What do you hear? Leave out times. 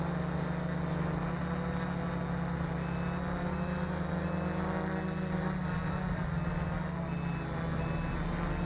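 Multicopter's electric motors and propellers droning, heard close up from the on-board camera, the pitch drifting up and down as the throttle changes.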